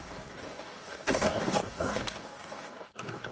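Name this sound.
frog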